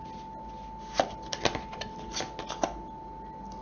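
A deck of tarot cards being shuffled and handled by hand: about ten sharp card clicks and slaps over nearly two seconds, starting about a second in.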